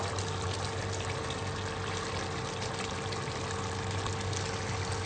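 Pot of chicken adobo with quail eggs simmering: a steady bubbling hiss with many small pops, over a steady low hum.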